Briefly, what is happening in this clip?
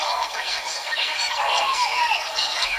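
A dense chorus of birds chirping and calling: many short whistled notes and quick pitch glides overlapping over a steady background hiss.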